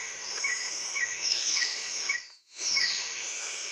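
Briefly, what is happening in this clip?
Woodland ambience of several birds calling over a steady insect hiss.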